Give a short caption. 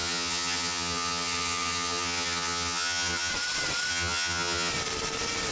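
Makita angle grinder running with an abrasive disc, grinding rust off a steel hacksaw frame.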